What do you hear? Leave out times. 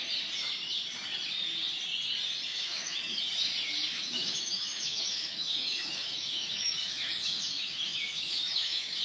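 Many caged Yorkshire canaries chirping and singing together in a dense, unbroken high chorus.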